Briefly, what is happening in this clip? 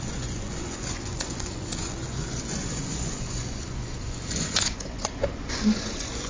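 Masking tape being peeled off the edge of paper: a faint, crackly tearing.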